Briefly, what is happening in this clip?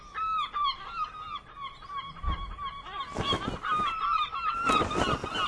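A flock of birds calling over and over in short, closely spaced calls, with a few brief rushes of noise in between.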